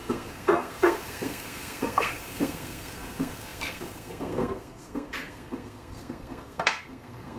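Wooden spatula knocking and scraping against a skillet as diced turnips are stirred, a knock every half second or so. A sharper clink about six and a half seconds in as the glass lid is set back on the pan.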